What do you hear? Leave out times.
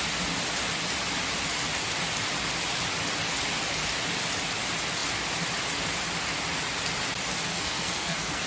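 Heavy rain pouring steadily onto asphalt pavement, an even hiss of countless splashing drops.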